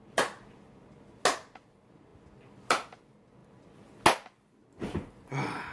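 Four sharp footsteps on a hard floor, about a second or more apart, then a longer stretch of rustling and creaking as someone sits down in an office chair.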